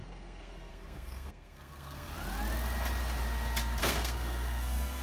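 Garbage truck engine running, then an automated side-loader's engine revving up with a hydraulic whine that rises and holds steady as its arm lifts a wheelie bin. A loud knock comes about three and a half seconds in.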